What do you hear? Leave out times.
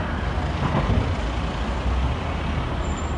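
Distant city traffic: a steady low rumble of street ambience.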